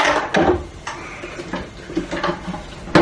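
Knocks and clunks of a small wooden treasure chest with metal studs and strapping being picked up and handled: two knocks about half a second and half a second in, then a sharper, louder knock shortly before the end.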